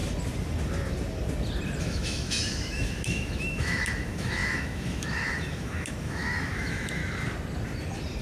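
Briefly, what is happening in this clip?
Crows cawing.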